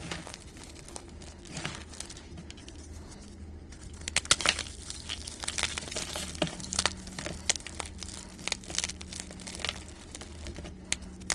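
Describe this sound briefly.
Hands breaking and crushing dyed gym chalk blocks filled with glitter.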